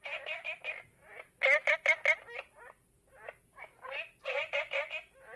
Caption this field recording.
Frogs chirping, Ecological pool, Zoom H2n MS+XY